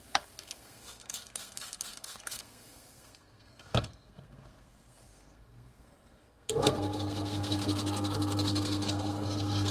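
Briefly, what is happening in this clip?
A few clicks and knocks as the bowling ball is handled on the spinner.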